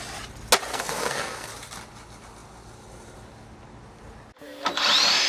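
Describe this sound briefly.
Skateboard on concrete: a steady low rumble with a few light clacks.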